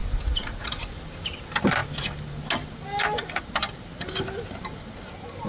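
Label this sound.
knocks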